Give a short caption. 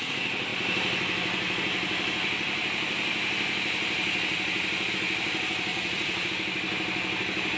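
Sawmill band saws running with a steady mechanical hum and a high, constant whine.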